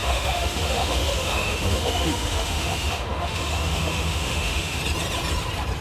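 Radio-controlled crawler's electric motor and gearbox giving a steady high-pitched whine as it drives.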